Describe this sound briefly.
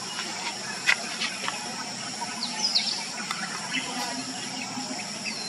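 Forest ambience of birds calling and insects droning.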